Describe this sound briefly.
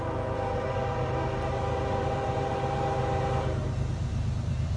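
Nathan K5HL five-chime air horn on a Union Pacific AC45CCTE diesel locomotive sounding a grade-crossing signal.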